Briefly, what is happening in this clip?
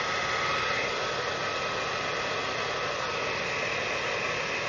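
Handheld hair dryer switched on and running steadily: a rush of blown air.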